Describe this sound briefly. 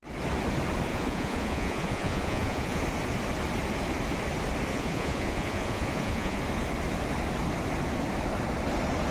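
Muddy floodwater rushing over a low concrete weir and churning through rocks, a steady rush of water noise.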